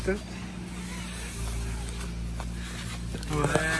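A steady low machine hum, like a motor running, with a brief voice near the end.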